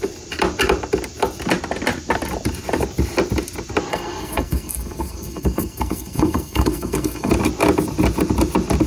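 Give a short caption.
Hand screwdriver turning screws out of a Keurig K-Supreme coffee maker's plastic base, with the plastic housing being handled: a run of small clicks, ticks and scrapes, with a few louder knocks.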